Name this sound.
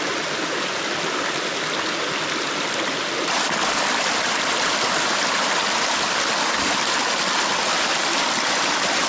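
creek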